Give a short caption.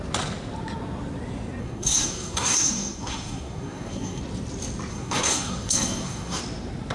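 Drill rifles being handled in an armed color guard's manual of arms.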